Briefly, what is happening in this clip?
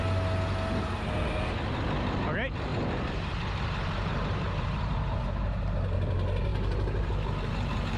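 Rollback tow truck's engine running steadily while the hydraulic tilt bed carrying a pickup is worked.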